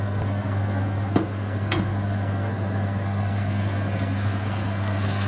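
Steady low hum with two sharp knocks about one and one and a half seconds in, as cooking oil is poured into a frying pan and blended pepper is tipped from a stainless saucepan into it and scraped out with a spoon; a light hiss rises in the second half as the pepper meets the oil.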